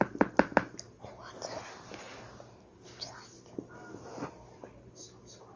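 A quick run of about six sharp taps in the first second, then soft whispering with small handling clicks close to the microphone.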